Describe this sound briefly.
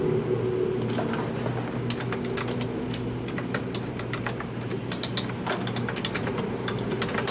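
Typing on a computer keyboard: quick, irregular key clicks in runs, over a steady low hum.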